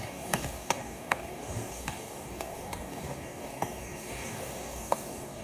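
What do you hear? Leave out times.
Metal spoons and forks clinking and scraping against ceramic plates and bowls during a meal.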